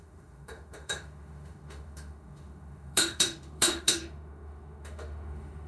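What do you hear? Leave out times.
Metal tool clinking against an engine's flywheel and its torque converter bolts.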